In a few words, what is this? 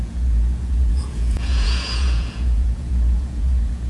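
hum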